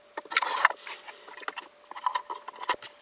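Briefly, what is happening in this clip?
A small wooden magic prop with a bolt through its frame being handled: irregular clicks, knocks and short rattles of wood and metal. A faint steady hum runs underneath.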